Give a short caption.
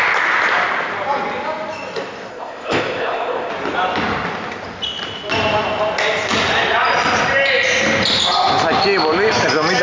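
Basketball game play in a large, echoing, near-empty hall: the ball bouncing on the hardwood court, with players' voices calling out.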